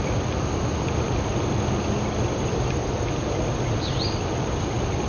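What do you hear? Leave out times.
Steady, high-pitched insect chorus, with birds giving short falling chirps now and then.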